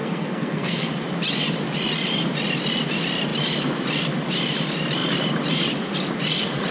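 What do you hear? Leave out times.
Monk parakeets calling at the nest: a run of short, separate calls.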